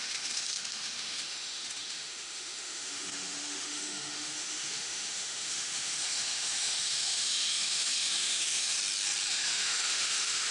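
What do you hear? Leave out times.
Vintage Märklin H0 model trains running on tinplate M-track: a steady metallic rattle of the wheels on the track with a faint motor hum.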